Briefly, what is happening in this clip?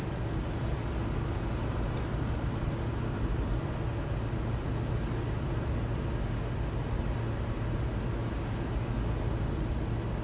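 Steady rumble of a car driving at highway speed, heard from inside the cabin: engine and road noise, low and even throughout.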